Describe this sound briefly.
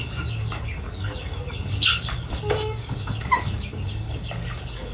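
Hens and helmeted guineafowl feeding: soft clucks and many quick pecking ticks on the grain-strewn ground.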